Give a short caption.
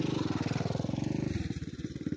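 1980 Honda XR500R dirt bike's single-cylinder four-stroke engine being ridden around out of sight. Its note rises and falls with throttle, growing louder and fading away several times as the bike comes and goes.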